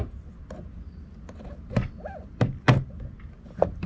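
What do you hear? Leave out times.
Sharp clicks and knocks as the plastic ends of TLR 4.0 shocks are handled and pressed onto the ball studs of an RC buggy's metal shock tower.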